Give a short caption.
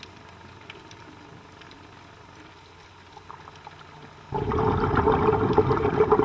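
Underwater recording.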